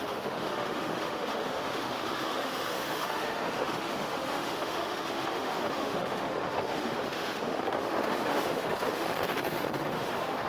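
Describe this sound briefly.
Motorcycle riding at road speed: the engine running under a steady rush of wind over the microphone.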